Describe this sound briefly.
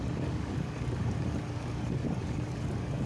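Steady low rumble of road traffic with a constant hum.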